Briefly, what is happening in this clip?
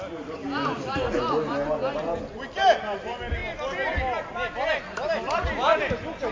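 Players and spectators shouting and calling out across a football pitch, with a few sharp knocks of the ball being kicked.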